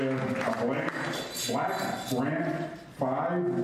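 Speech: a man talking in a room.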